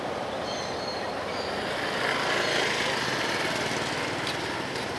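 Steady outdoor background rush, an even noisy hum with no distinct events, swelling slightly midway.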